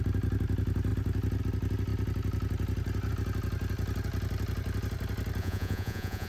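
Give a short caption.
Ducati Monster 821's L-twin engine running steadily.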